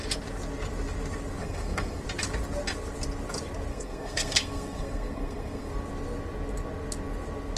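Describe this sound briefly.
Screwdriver working screws into a monitor's sheet-metal chassis: scattered small clicks and metallic taps of the tool on screw heads and metal.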